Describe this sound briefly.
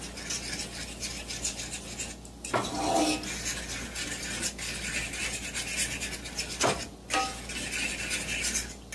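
A metal utensil stirring and scraping a thick roux-based white sauce around a cast iron skillet, with a few sharp clinks against the pan.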